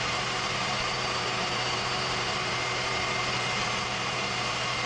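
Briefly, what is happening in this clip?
Westinghouse J34 turbojet pushing a pontoon boat, running steadily at part throttle: a constant dense rush of jet noise with several steady high whining tones over it.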